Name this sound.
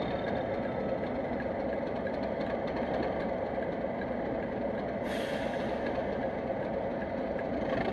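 diesel locomotive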